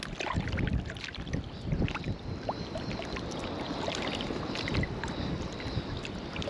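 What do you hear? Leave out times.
Wind buffeting the microphone over shallow water sloshing and splashing around a wading angler, with scattered small clicks and splashes as a hooked stingray is handled at the surface.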